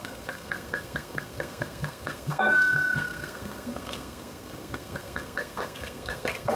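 Makgeolli being poured from a bottle into a glass and a ceramic cup, with faint gurgling clicks. About two and a half seconds in, the bottle knocks the glass once and the glass rings, fading over a second or so. Faint fast ticking, about five a second, runs underneath.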